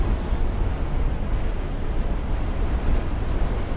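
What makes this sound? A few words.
insect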